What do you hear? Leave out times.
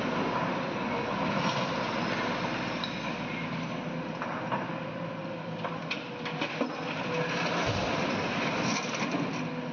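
Hydraulic excavator's diesel engine running hard with a steady hum, while its bucket scrapes and clatters through broken quarry rock, with repeated knocks of stone on steel.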